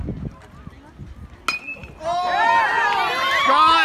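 A metal baseball bat pings once, sharp with a short ring, as it drives the first pitch for a home run about one and a half seconds in. Half a second later spectators break into loud yelling and cheering, louder than the hit.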